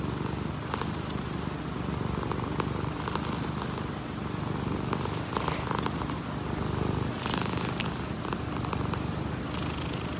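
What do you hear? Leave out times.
Domestic cat's steady, rumbling 'motorboat' purr, which the owner half wonders may be snoring while awake.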